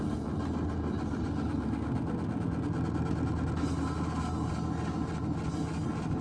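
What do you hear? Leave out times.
A live rock band's amplified drone: a dense, steady wash of electric guitar and bass noise through the amps, with held low tones and no clear beat.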